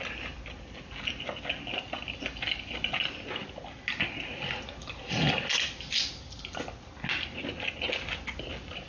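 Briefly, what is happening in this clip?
Close-miked chewing and wet smacking of someone eating a buttery seafood boil, with scattered sharp clicks and taps throughout.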